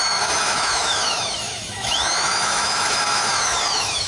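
Corded electric drill boring a hole through a wooden board, its motor whining. The whine winds down from about half a second in, spins back up sharply at about two seconds, and winds down again near the end.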